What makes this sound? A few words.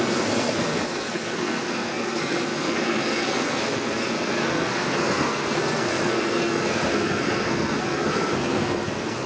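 ship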